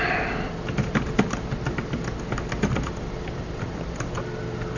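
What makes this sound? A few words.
keyboard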